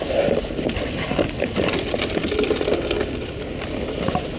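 A mountain bike rolls slowly over loose gravel, its tyres crunching, with irregular clicks and rattles from the bike throughout.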